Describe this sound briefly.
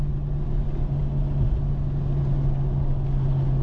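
Infiniti Q50 3.0t's twin-turbo V6 and road noise heard inside the cabin while cruising at highway speed.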